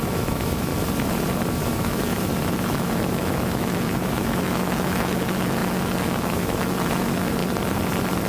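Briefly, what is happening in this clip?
DJI Phantom 2 quadcopter's four brushless motors and propellers running steadily while hovering, picked up close by the camera mounted on the drone: a constant hum over a rushing noise.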